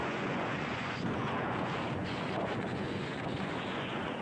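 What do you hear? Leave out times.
Loud, steady wind rushing and buffeting on the microphone of a camera moving fast along an open road.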